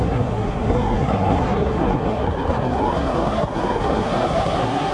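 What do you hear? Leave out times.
Fishing boat under way: its motor running steadily under a heavy rush of wind on the microphone.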